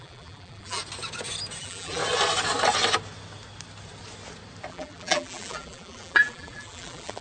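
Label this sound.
molten metal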